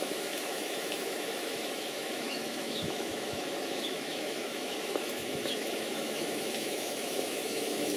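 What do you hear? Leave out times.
Outdoor background noise: a steady hiss with faint, short, high chirps now and then.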